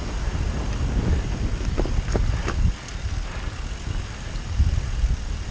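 Mountain bike rolling fast down a trail over wooden boardwalk slats and dirt: a steady low rumble of tyres and wind buffeting the microphone. A few short sharp clacks come about one and a half to two and a half seconds in.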